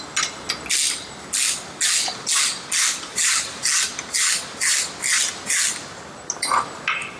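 Socket ratchet being worked back and forth to back out a bolt on an outboard's exhaust outlet: about eleven short bursts of pawl clicking, roughly two a second. A few light metal clicks and clinks follow near the end as the part is freed.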